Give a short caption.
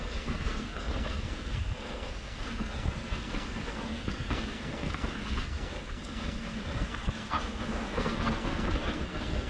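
2021 Trek Slash 7 full-suspension mountain bike riding fast down a dirt flow trail. Tyres rumble steadily over the dirt, with many small clicks and rattles from the bike.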